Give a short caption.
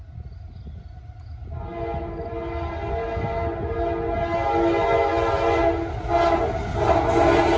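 CSX freight locomotive's air horn sounding several blasts as the train approaches, the last one long and dropping in pitch just as the locomotive passes before it cuts off. Underneath, the steady rumble and clatter of the double-stack intermodal train rolling by grows louder.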